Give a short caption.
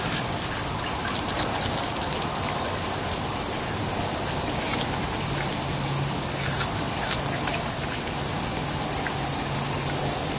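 Raccoon eating apple pieces: scattered sharp clicks and crunches as it handles and chews the fruit, a few louder than the rest, over a steady high insect trill.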